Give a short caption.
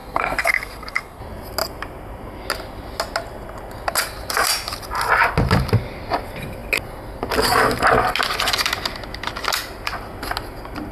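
Hands handling a Sony QX1 lens-style camera and its ADP-FSK1 articulating mount: scattered clicks, snaps and light knocks of small plastic camera parts being opened, fitted and latched, with rubbing between them.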